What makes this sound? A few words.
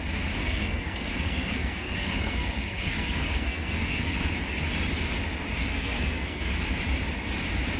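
freight train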